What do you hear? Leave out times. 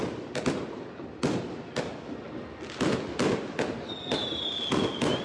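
Fireworks going off in a rapid, continuous string of bangs and crackles.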